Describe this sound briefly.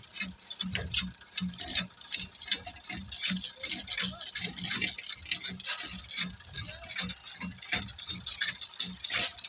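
Road surface-dressing work: dense, irregular clicking and pattering of loose stone chips, with low thuds mixed in.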